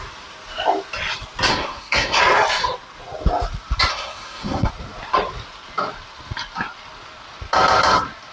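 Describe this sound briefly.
Spatula stirring and scraping chickpeas frying in a pot, in irregular scrapes and knocks.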